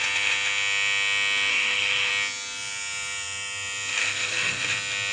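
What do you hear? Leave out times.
A Gillette Intimate cordless, battery-powered hair trimmer with an 11 mm guide comb runs steadily against a goatee.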